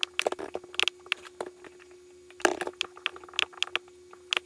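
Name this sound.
computer clicks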